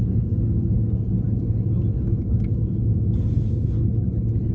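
Steady low rumble of an Airbus A330 cabin while the airliner taxis at slow speed, with a short hiss about three and a half seconds in.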